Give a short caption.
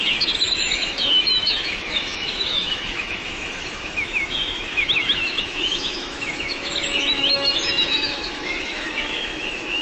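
Small birds chirping and twittering in bursts of quick, high notes over a steady background hiss.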